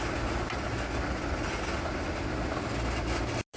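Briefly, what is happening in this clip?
Steady low hum and rushing noise of running building HVAC equipment.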